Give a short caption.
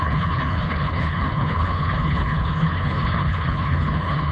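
Pro-truck dirt-track race car's engine running hard at racing speed, heard from inside the cockpit: a loud, steady drone that doesn't let up.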